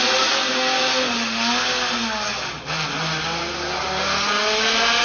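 Classic Ferrari 250's three-litre V12 accelerating hard, its note rising and then falling back as it goes through the gears, with a brief dip in sound about halfway.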